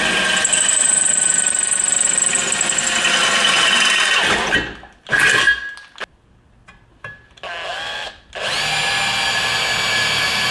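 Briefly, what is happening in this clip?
Makita DF458D cordless drill driving a twist bit through a square steel tube: the motor whine falls slowly in pitch as the bit works under load. It stops and restarts several times, with a few short trigger blips in between.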